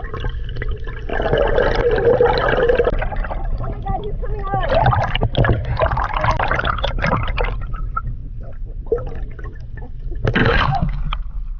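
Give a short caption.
Muffled water noise from a camera held underwater, with a deep rumble.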